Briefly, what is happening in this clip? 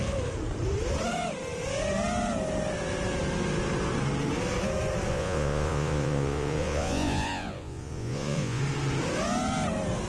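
Freestyle FPV racing quad's motors and propellers, recorded on its onboard GoPro, whining steadily, the pitch swooping up and down with the throttle through the turns.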